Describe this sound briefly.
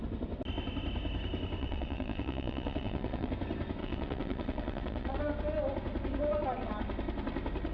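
UH-1 Huey helicopter flying low overhead, its two-blade rotor beating in a rapid, steady chop.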